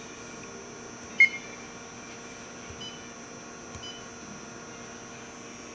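Short beep from a press brake CNC controller's touchscreen about one and a half seconds in, then two faint, shorter beeps a second apart. A steady hum with a faint high whine runs underneath.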